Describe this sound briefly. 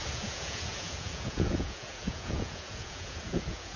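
Gusty hurricane wind blowing through trees.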